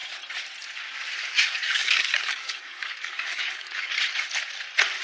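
Pencils and other small school things rattling and clattering as a school bag is searched and emptied out: a dense run of small clicks, with a sharper knock near the end.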